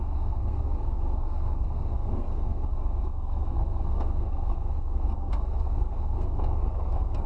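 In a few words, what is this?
car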